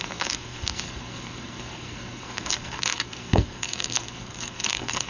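Hockey card pack wrapper crinkling and tearing as gloved hands open and handle it, in short scattered crackles, with a soft low thump about three and a half seconds in.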